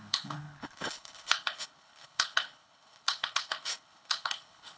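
Push buttons on an iMAX B6AC balance charger clicking as they are pressed, roughly once a second, many presses giving a quick double click. The buttons are stepping the lithium-ion charge setting's cell count up.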